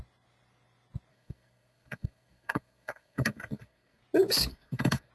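Computer keyboard keystrokes: scattered single taps at uneven intervals, with a short run of them a little past the middle.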